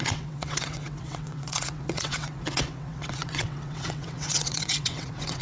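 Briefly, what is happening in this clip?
1994 Topps baseball cards being flipped through by hand, each card slid off the stack and tucked behind: a run of faint, irregular flicks and scrapes of card stock. A steady low hum sits underneath.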